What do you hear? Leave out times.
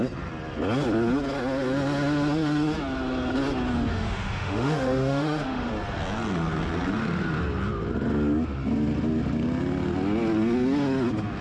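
Yamaha 250 single-cylinder dirt bike engine ridden hard, its pitch climbing again and again as it revs out through the gears and falling as the throttle is rolled off.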